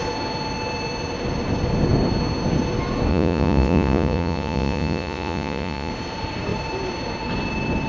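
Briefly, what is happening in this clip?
Train running through the station.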